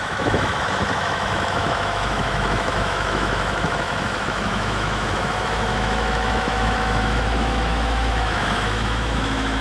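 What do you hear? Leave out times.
Dongfeng DF-404 compact tractor's diesel engine running steadily as the tractor moves and pushes snow with its front loader.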